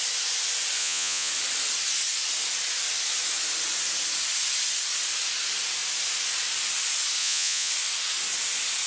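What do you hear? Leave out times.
Gravity-feed paint spray gun hissing steadily as compressed air atomises paint.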